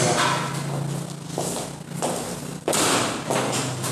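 Contactors in a star-delta motor starter panel clacking: one sharp clack at the start and a louder one about three seconds later, over a low steady hum.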